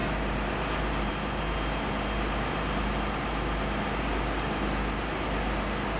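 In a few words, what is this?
fire engine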